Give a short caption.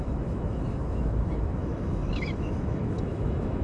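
Steady low rumble of wind and water on the microphone out on the open water.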